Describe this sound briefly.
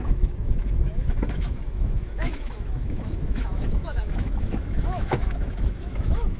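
Wind buffeting the microphone as a dense, uneven low rumble.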